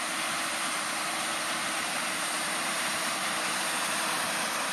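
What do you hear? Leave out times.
JCB Fastrac 4220 tractor working a Krone BiGPack 1290 HDP large square baler through straw: a steady machine hum with a constant low tone.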